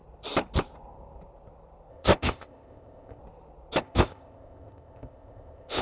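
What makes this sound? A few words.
nail gun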